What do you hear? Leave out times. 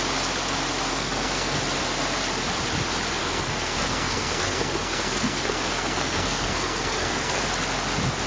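Swamp buggy engine running steadily while driving through flooded ground, with heavy wind noise on the microphone.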